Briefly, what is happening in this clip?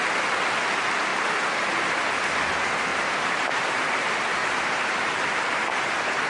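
Large audience applauding.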